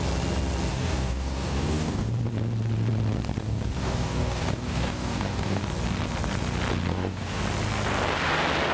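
Quadcopter motors and propellers running in flight, heard close up from the onboard camera: a steady hum of several tones whose pitch shifts up and down as the motors change speed. A louder hiss of rushing air builds near the end.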